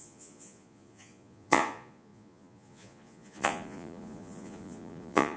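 Sharp knocks on a tabletop as the red handle grips taken off a pair of rusty tin snips, and the snips themselves, are set down and handled. There is a faint tap at the start, then three knocks about two seconds apart, the first the loudest.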